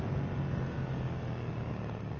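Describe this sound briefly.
2018 KTM 790 Duke's parallel-twin engine through its stock exhaust, heard from the rider's seat while riding at speed.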